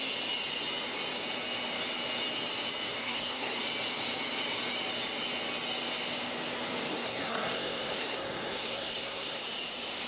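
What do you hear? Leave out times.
Steady machinery noise: an even drone with several high, constant whining tones that do not change.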